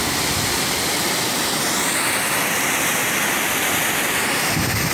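Steady rushing of water pouring over a low concrete irrigation weir. A few short low bumps come about four seconds in.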